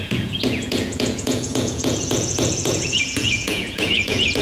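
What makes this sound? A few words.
birds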